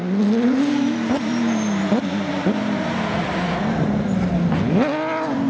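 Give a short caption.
Rally car engine revving hard through a corner, the pitch climbing and dropping again and again with gear changes and lifts off the throttle.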